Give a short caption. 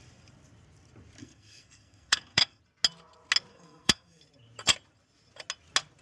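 Sharp metallic clicks and clinks of a water pump pulley being fitted by hand onto its mounting nuts.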